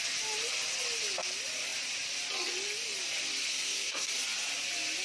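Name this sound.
frying food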